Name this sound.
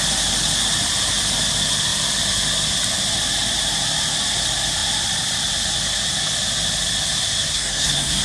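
vehicle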